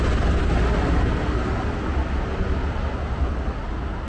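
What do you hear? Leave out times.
Steady city traffic noise with a low rumble.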